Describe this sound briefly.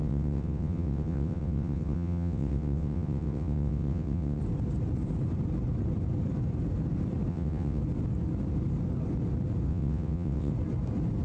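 Steady, loud low rumble of an airliner in flight heard from inside the cabin: jet engines and airflow, with a faint steady hum on top.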